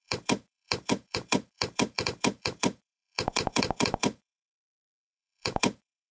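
Computer mouse button clicking: sharp clicks, mostly in quick pairs, coming fast for about four seconds, then after a pause three more pairs near the end.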